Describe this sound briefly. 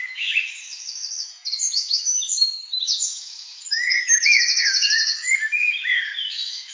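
Birdsong: several birds singing in bursts of chirps, up-and-down whistled notes and rapid trills.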